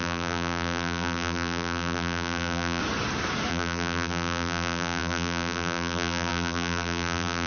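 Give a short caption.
Steady rain falling on a flooded paved courtyard, an even hiss of water, with a faint steady machine hum underneath.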